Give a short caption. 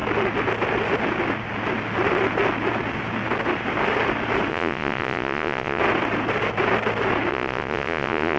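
Wind buffeting the microphone of a camera on a moving motorcycle, a loud crackly rush, with the bike's engine droning steadily underneath.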